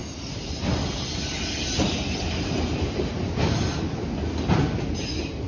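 Autorack freight cars rolling past close by: a steady rumble of steel wheels on rail, with a clack from the wheelsets over rail joints every second or so. A brief high wheel squeal comes about four and a half seconds in.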